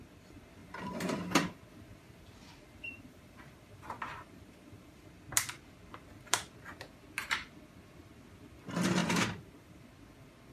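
Bench-work handling noises at an analytical balance: a longer scrape or knock about a second in and another near the end as a glass crucible and the balance's glass draft shield are handled, with a few sharp clicks in between as the balance's keypad is pressed.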